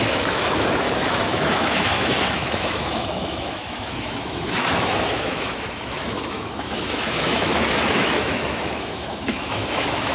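Small waves washing up onto a sandy beach, rising and falling in several surges, with wind buffeting the microphone.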